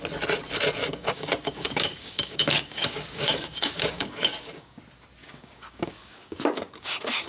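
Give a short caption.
Shop rag rubbing and scrubbing the metal end bell and stator of an old electric motor, an irregular scraping and swishing.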